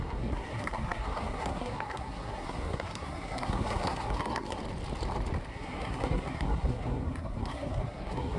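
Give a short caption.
Mountain bike descending a loose gravel track at speed: wind buffets the microphone over the rumble of knobby tyres on stones. Many small knocks and rattles come from the bike over bumps.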